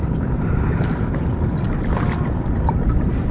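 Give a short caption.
Steady low rumble of wind buffeting the microphone on an open river boat, with a few faint light knocks.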